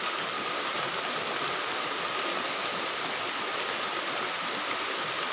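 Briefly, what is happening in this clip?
Steady rushing of shallow stream water over rocks, with two thin, steady high tones above it.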